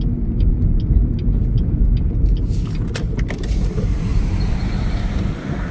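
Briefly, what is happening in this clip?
Car driving, heard from inside the cabin: steady low engine and tyre rumble.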